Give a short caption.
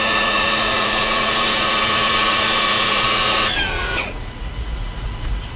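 Electric motor driving a hydraulic pump, running with a steady whine as it lowers an outboard motor bracket.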